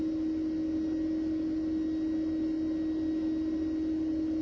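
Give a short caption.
Vacuum-type bee vac running with a steady hum and rush of air as its hose sucks live honeybees off exposed honeycomb.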